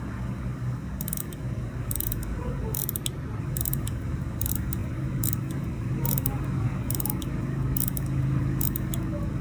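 Crown of a reverse-running Molnija mechanical pocket watch being hand-wound: the winding ratchet clicks in short bursts about once every 0.8 seconds, over a faint steady low hum.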